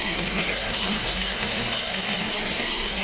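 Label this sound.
outboard motor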